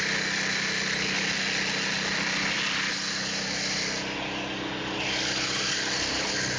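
Honda engine on a Craftsman Eager-1 snowblower running steadily under load, with a rushing hiss of snow going through the auger and chute. The hiss drops off about two and a half seconds in, and the engine note shifts lower near the end.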